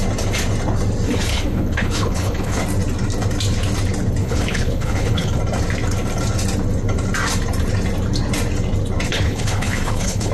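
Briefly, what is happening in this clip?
Plastic zip-top bag rustling as halved baby bok choy is taken out and dropped into a pot of broth.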